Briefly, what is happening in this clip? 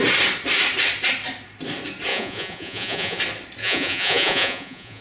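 Painting knife spreading and scraping oil paint across a stretched cotton canvas.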